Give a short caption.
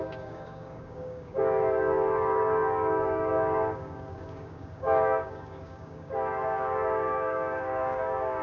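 Horn of F40PHM-2C diesel-electric locomotive 2103 sounding four blasts, long, long, short, long: the standard grade-crossing signal. A steady low rumble of the moving train runs underneath.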